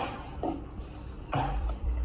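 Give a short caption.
A rolling pin rolling out paratha dough on a board: irregular sharp knocks and clicks as the pin is set down and moved, a few louder than the rest, with faint rubbing between.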